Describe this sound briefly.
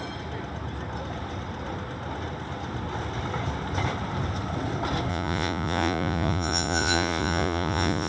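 A B-class articulated tram drawing close and passing.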